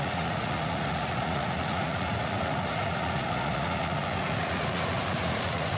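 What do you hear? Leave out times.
Rice combine harvesters, a Yanmar and a Lê Lợi WD102 Pro, running steadily as they cut rice: a continuous engine and machinery drone.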